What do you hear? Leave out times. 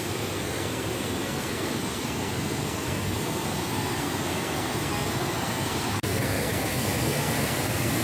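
Rushing water of a river waterfall pouring over a weir: a steady noise that slowly grows louder.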